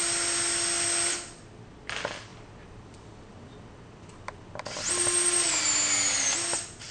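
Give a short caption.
Brushless motor of a cordless rivet tool running through three cycles.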